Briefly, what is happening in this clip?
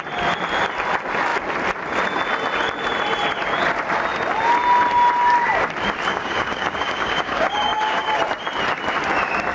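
A theatre audience applauding steadily, with voices calling out and cheering over the clapping throughout.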